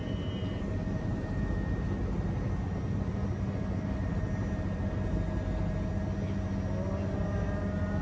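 Bell 505 Jet Ranger X helicopter running, heard from inside the cabin: a loud, steady drone of turbine and rotor.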